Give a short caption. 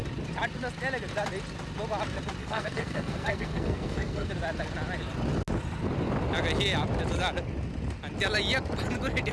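A man talking close to the microphone over a steady low rumble of wind buffeting the microphone.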